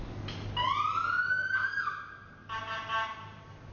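Police siren giving a short rising wail that holds for about a second, then a brief buzzy horn blast about two and a half seconds in, most likely from a police motorcycle.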